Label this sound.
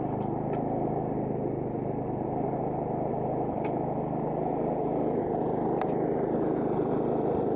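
lawn mower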